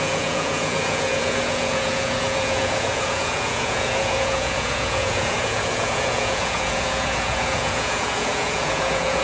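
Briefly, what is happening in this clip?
Electric CRB counter-rotating brush floor machine running steadily as its brushes scrub wax off a wet linoleum floor: a constant motor whine over a steady hiss.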